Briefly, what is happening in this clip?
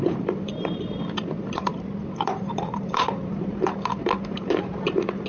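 Close-miked chewing of slate pencil pieces, with many sharp, irregular crunches as they are bitten and ground between the teeth. A low steady hum runs underneath.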